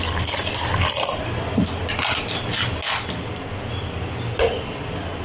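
Cold water poured in a thin stream into a plastic bowl of cream, trickling faintly for about the first second, followed by a few faint clicks and knocks.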